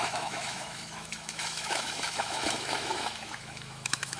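Dogs swimming in a pond, paddling and splashing water as they go after a ball; the splashing is loudest at the very start.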